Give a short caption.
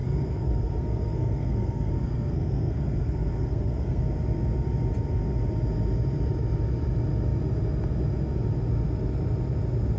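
An airliner's jet engines running at climb power, heard inside the cabin as a loud, steady low rumble with a thin steady whine through it.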